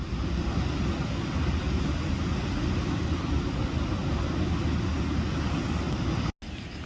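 Floodwater pouring over a river weir: a steady rushing noise, heavy in the low end, with a brief dropout near the end.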